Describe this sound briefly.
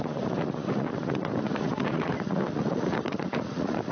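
Wind buffeting the microphone over a boat's running motor, with a faint steady hum.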